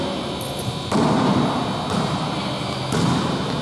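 A basketball being dribbled on a hardwood gym floor: three bounces about a second apart, each ringing briefly in the hall.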